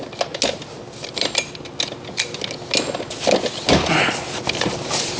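Telescopic ladder of a rooftop tent being collapsed by hand: a string of separate sharp metal clicks and clacks as its sections slide together, with a louder knock and clatter about three and a half seconds in.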